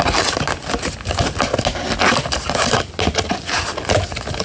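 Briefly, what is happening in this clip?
Thin clear plastic tray crinkling and crackling as sticks of clay are pulled out of it by hand.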